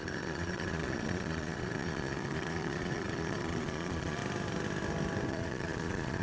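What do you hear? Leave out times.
Engine of a large-scale radio-controlled Douglas SBD Dauntless model running on the ground.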